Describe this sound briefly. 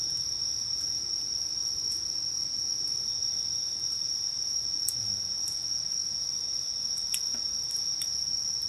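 A steady, high-pitched chorus of night insects trilling without a break, with scattered sharp crackles and pops from a wood campfire.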